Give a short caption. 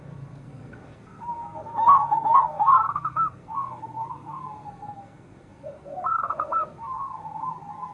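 Zebra dove (perkutut) singing: short bursts of quick, trilled coos, about a dozen phrases in a row with brief pauses between.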